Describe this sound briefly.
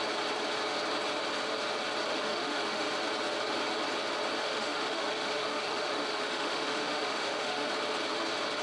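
Logan metal lathe running steadily with a 2-inch aluminum rod spinning in it, a machine whine of several steady tones over an even hum.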